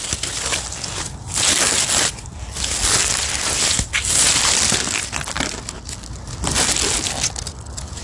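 Rustling handling noise on a phone's microphone: fingers and a glove rubbing and shifting on the phone in irregular scratchy bursts, easing off near the end.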